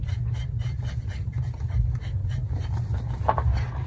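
Hands handling a nylon cast net and its chain sinkers: faint, irregular small clicks and scratches, about three or four a second, as the mesh is picked through, over a steady low hum.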